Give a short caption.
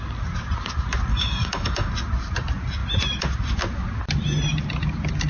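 Phillips screwdriver working a screw out of a metal terminal on a car fuse box.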